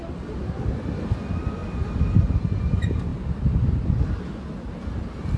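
Wind buffeting the phone's microphone: an uneven low rumble that rises and falls in gusts.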